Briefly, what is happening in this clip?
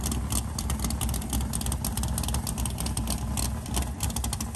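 Big-block Chevy V8 in a Fox-body Mustang drag car running loud just after start-up, idling and pulling the car along slowly at low throttle.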